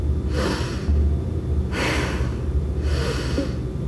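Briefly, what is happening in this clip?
A person's forceful breathing in a steady rhythm.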